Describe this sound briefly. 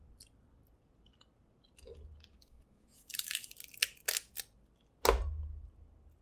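Snow crab leg shells cracking and snapping as they are broken open by hand, close-miked, mixed with wet chewing and mouth clicks.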